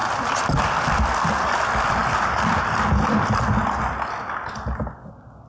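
Audience applauding, with a few low thumps among the clapping. The applause dies away about four and a half seconds in.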